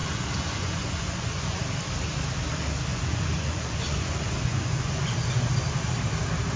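Steady outdoor background noise: a low rumble with an even hiss over it, and no distinct events.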